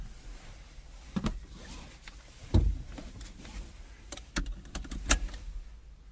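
Knocks, clicks and rustling of people moving about inside a parked car's cabin, with one loud thump about two and a half seconds in and a run of sharp clicks near the end.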